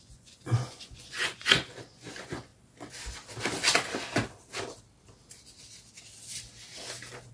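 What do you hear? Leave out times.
Scissors snipping paper in short, scattered bursts, with light paper handling between cuts and a few quiet gaps.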